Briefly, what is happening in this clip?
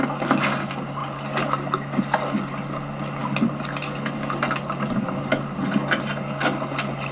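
Small boat out on choppy water: water sloshing and slapping against the hull, with many short splashes and knocks, over a steady low hum.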